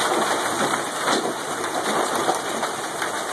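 Large hailstones pouring down in a heavy hailstorm, a steady, dense hiss of countless impacts on the ground and surroundings.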